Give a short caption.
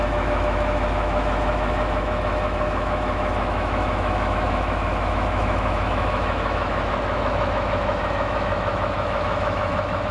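Truck's 8.2-litre Detroit Diesel engine running steadily, with a constant high tone over the engine note.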